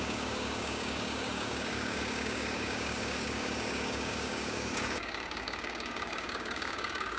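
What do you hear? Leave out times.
A few faint bird chirps.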